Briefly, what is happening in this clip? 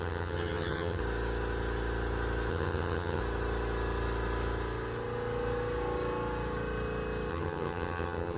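Air-powered spray gun hissing as it sprays base coat onto a motorcycle rear fender, on and off in stretches with each trigger pull. A steady machine drone runs underneath.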